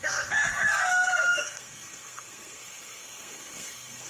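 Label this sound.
rooster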